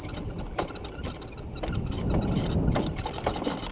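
Riding noise from an electric dirt bike crossing bumpy grass: wind rumbling on the bike-mounted microphone, with scattered knocks and rattles as the bike jolts over the ground. The rumble is loudest about two to three seconds in.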